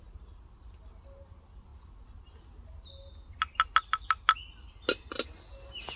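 Wooden spoon tapped quickly about six times on the rim of a wooden kuksa cup, then two heavier knocks as it is laid on a metal pot lid. A louder rustling noise comes in near the end, with faint bird chirps behind.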